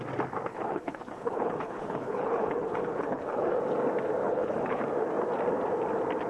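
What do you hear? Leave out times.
Skateboard wheels rolling over concrete with a steady rumble, broken by many short sharp clacks of boards and wheels striking the ground.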